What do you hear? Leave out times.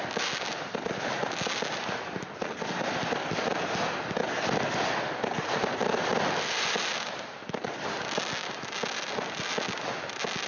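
A fireworks display firing continuously: a dense run of bangs and crackling from bursting aerial shells.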